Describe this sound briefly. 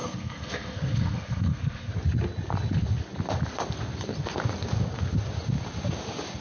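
Washing up by hand at an outdoor basin: water splashing and sloshing, with irregular clinks and knocks of dishes and utensils.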